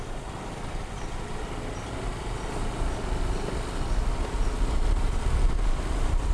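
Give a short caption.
A motorbike or scooter ridden over a bumpy dirt track: its small engine running under a heavy, uneven rumble of wind on the microphone.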